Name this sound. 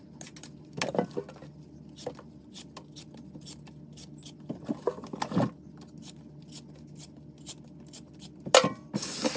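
water tap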